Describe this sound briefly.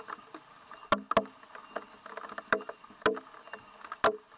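Trail dirt bike engine running at low revs over a muddy, rutted track, with frequent sharp knocks and rattles as the bike jolts over the ruts.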